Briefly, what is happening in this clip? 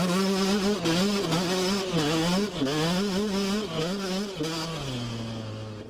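KTM 125 SX single-cylinder two-stroke engine revving up and down as the dirt bike is ridden, the pitch rising and falling with the throttle.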